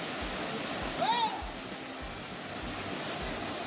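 Small waterfall plunging into a rock pool, a steady rush of falling water. About a second in, a brief rising-then-falling voice sound cuts over it.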